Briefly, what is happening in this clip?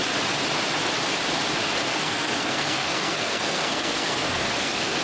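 Hailstorm: hail and heavy rain pelting pavement and parked cars, a steady, dense hiss.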